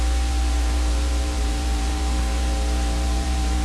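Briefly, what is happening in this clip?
Steady electrical hum with a constant hiss, one of its higher tones pulsing regularly.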